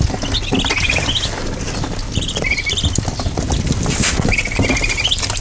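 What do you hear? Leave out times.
A brood of Muscovy ducklings peeping softly, short high curling peeps scattered throughout, with sharp clicks and taps among them.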